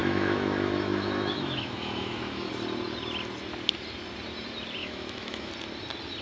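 A distant motor vehicle engine's steady hum fading away over the first two seconds, leaving quiet rural ambience. A bird gives short, falling chirps every second or two, and there is a single sharp click about four seconds in.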